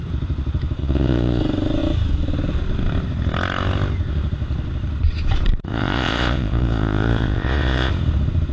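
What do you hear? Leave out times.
Dirt bike engine revving up and dropping off over and over as it is ridden slowly over rough trail ground, with clatter from the bike.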